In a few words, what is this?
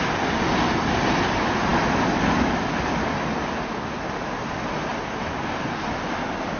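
sea waves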